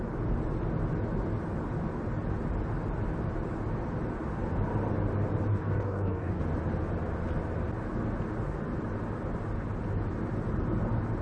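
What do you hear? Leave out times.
Car driving along town streets, heard from inside the cabin.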